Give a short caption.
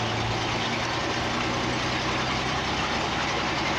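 Engine of a Scania OmniCity single-deck bus heard from inside the passenger saloon, running steadily under a haze of cabin noise.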